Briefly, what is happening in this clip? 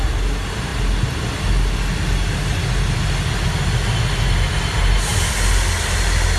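Class 159 diesel multiple unit pulling into the platform and coming to a stand, its underfloor diesel engines rumbling low.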